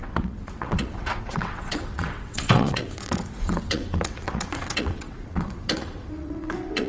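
A child's light footsteps and small knocks on a wooden floor, irregular clicks over a low room hum. Near the end piano notes begin.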